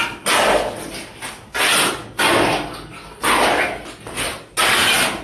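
A long-handled hoe scraping and spreading wet cement mortar over a broken-brick floor base, in a run of about six strokes, each a short scrape that fades.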